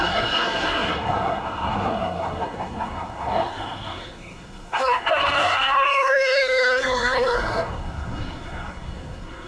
Sao Goncalo, levada towards Camacha - animal barn
passing by a building full of horribly howling farm animals. the building had no windows and was locked so i wasn't able to look inside.